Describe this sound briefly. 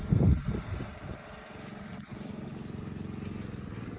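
An engine idling steadily.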